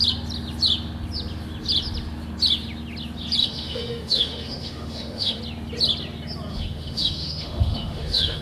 Fiorenzuola di Focara PU, Italia - Domenica pomeriggio
Seduti a riposare nel parco vicino alla chiesetta di Fiorenzuola di Focara una domenica pomeriggio. Ho usato uno Zoom H2n